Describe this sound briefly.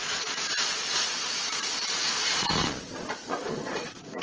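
Plasma cutter cutting sheet steel.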